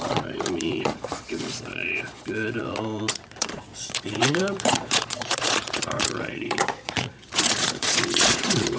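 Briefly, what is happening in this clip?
Shiny plastic blind bag crinkling and crackling in the hands as it is squeezed and cut open with scissors, in many short irregular crackles.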